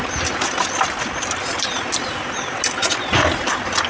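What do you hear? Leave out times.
Eating by hand from a steel plate: irregular clicks and smacks of chewing and of fingers mixing rice against the metal plate.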